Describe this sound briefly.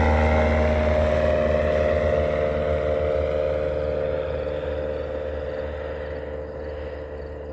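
The Spezio homebuilt light plane's Lycoming O-290 four-cylinder engine and propeller fly past low.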